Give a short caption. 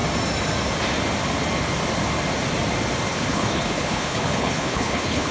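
Steady, loud machinery noise of a bottling plant.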